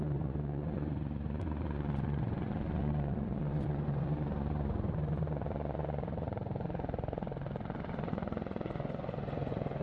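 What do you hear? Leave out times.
A formation of AH-64E Apache attack helicopters flying overhead, the steady beat of their rotors and the sound of their engines running without a break.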